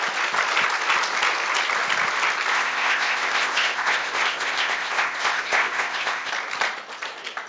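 Audience applauding: dense clapping that thins and dies away near the end.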